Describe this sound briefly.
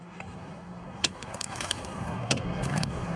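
A climber breathing hard in three short rushes.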